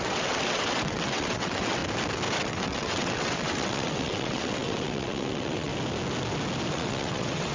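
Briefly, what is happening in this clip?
Loud wind noise on a skydiving camera's microphone in freefall, a steady rushing haze.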